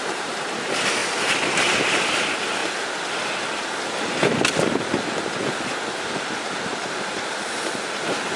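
Storm wind blowing hard across the microphone: a steady rushing noise with stronger gusts about one and four seconds in.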